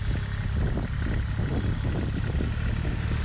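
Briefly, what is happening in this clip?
A car engine idling steadily.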